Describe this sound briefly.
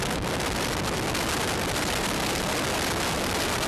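Heavy wind buffeting on the microphone of a car driving fast on a race track.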